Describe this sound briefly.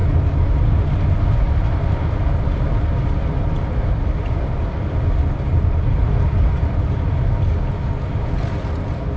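Wind buffeting the microphone of a GoPro action camera riding on a moving bicycle: a steady low rumble with no breaks.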